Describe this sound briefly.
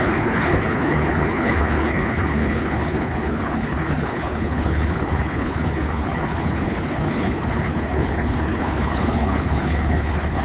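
Bangladesh Railway intercity passenger coaches rolling slowly past as the train pulls out of the station: a steady rumble of wheels on rail.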